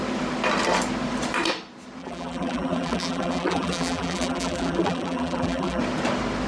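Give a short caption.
Light knocks and clatter of pine boards and clamps being handled and set down on a wooden workbench.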